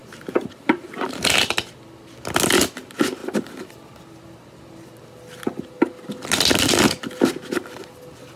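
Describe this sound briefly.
A tarot deck being shuffled by hand.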